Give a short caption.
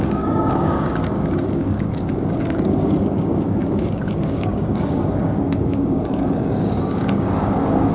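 A cat eating dry kibble from a plastic dish: scattered small crunching clicks over a steady low outdoor rumble.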